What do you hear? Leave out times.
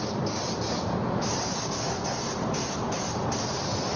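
Gravity-feed paint spray gun spraying with a steady air hiss, cutting out briefly many times as the trigger is released between passes.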